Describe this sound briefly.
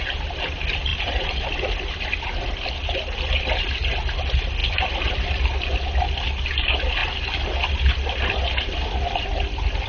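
Water trickling and splashing steadily from a small pond's bubbler fountain, with a low steady hum underneath.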